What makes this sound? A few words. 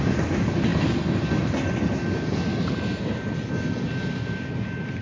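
freight train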